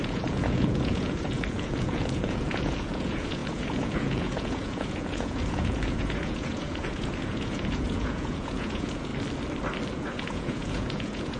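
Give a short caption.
Heavy rain falling steadily, a dense patter of drops.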